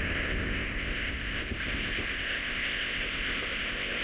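Ground firework fountain spraying sparks with a steady hiss that grows a little louder near the end.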